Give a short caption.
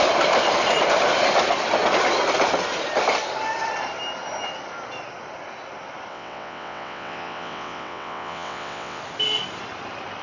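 Meter-gauge passenger train with a GT38ACL diesel locomotive passing at speed.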